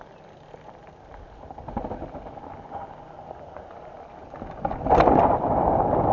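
Mountain bike rolling down a dirt forest trail: tyres crunching over dirt and roots with the bike rattling. About four and a half seconds in there is a sharp knock, and the rolling noise gets much louder.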